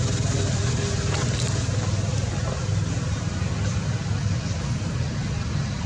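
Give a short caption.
Motor traffic: a steady background hum.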